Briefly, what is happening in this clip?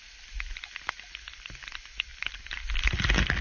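Waterfall water splashing and pattering onto a body-worn camera, a steady hiss full of small crackling hits.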